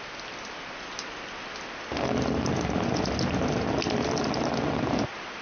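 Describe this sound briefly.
Steady rain falling.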